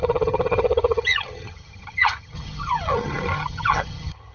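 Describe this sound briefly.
Cheetah chirping.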